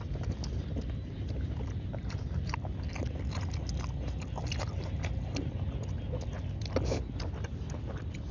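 Close-miked chewing and biting of boiled pork cheek meat: irregular wet mouth clicks and smacks over a steady low rumble, with one louder click about three-quarters of the way through.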